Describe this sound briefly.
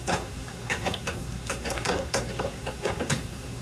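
Hard plastic dollhouse pieces clicking and knocking against each other as they are handled and fitted together.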